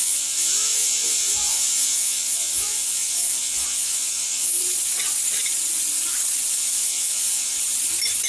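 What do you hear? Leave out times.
Lamb chops and diced potatoes frying together in a pan over medium heat, with a steady sizzle. A few sharp clicks.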